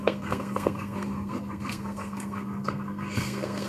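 A Labrador panting steadily, out of breath from a walk, over a steady low hum.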